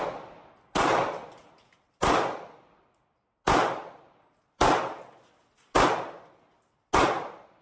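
Handgun fired eight times at a steady pace, about one shot every second and a bit. Each sharp crack is followed by a short echo that dies away before the next shot.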